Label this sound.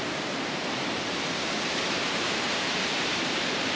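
waterfall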